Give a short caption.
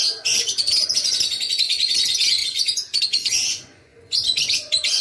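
A flock of African lovebirds chattering, a dense stream of rapid, high chirps.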